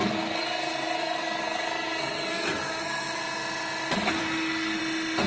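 Hydraulic busbar machine running, its pump hum stepping between a lower and a higher pitch with a sharp click at each change, four times: the solenoid valves switching as the shearing station's ram strokes and returns.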